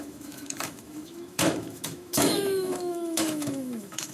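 Plastic wrestling action figures clacking and knocking together as they are slammed about by hand: several sharp knocks, the loudest about one and a half and two and a half seconds in, each followed by a long falling tone.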